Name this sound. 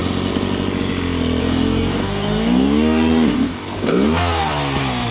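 dirt bike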